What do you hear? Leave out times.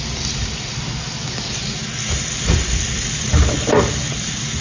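Hot oil sizzling steadily in a frying pan around fried perch fillets, with a few sharp clicks and knocks of metal tongs against the pan as a fillet is lifted out.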